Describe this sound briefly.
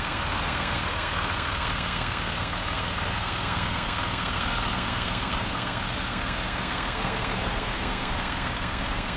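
A Toyota Supra's 2JZ-GTE twin-turbo 3.0-litre inline-six idling steadily.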